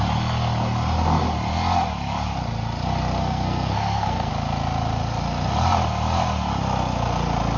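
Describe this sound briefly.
Off-road motorcycle engine running as the bike climbs a steep dirt hill.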